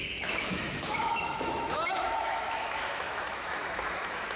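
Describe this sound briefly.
Badminton rally on an indoor court: sharp racket hits on the shuttlecock and shoes squeaking on the court mat, in a large hall.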